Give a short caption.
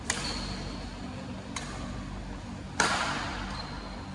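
Badminton rackets striking a shuttlecock back and forth in a doubles rally, about a dozen sharp cracks at uneven intervals.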